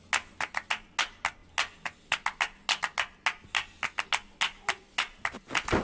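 Rapid, irregular sharp clicks and taps, several a second, from hands working dough on a silicone pastry mat, with one duller knock about six seconds in.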